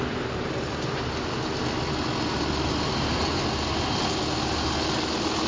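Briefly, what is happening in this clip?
A line of modern diesel farm tractors driving slowly past one after another, their engines running steadily.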